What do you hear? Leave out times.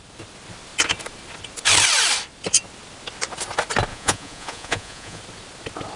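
Small metal parts and tools clinking and knocking during hand work on an engine.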